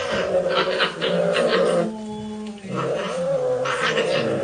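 Cats growling and yowling in a low, wavering drawn-out wail while sparring with paw swipes, with a steadier held note about two seconds in.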